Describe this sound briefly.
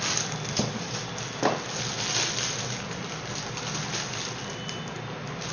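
Clear plastic packaging bag crinkling and rustling as it is handled around a set of plastic spice jars in a rack, with scattered light clicks and knocks.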